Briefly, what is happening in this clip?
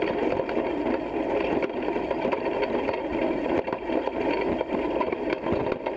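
Hay rake clattering steadily as it is pulled through cut hay: a continuous dense rattle of many small clicks from its tines and frame.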